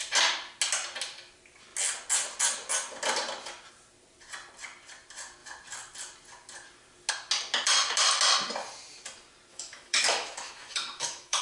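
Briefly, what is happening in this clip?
Ratchet wrench clicking in about five short bursts of rapid ticks, with pauses between, as the bolts on a mini bike's chain tensioner are loosened.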